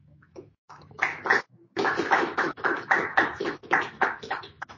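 A small audience applauding: a few scattered claps about a second in, then steady clapping that thins out near the end.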